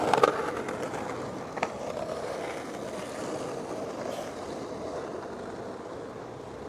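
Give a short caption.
City street traffic with passersby talking.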